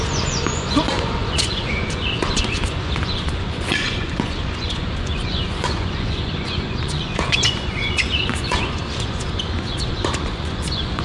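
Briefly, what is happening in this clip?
Tennis balls being struck with rackets and bouncing on the court in a rally.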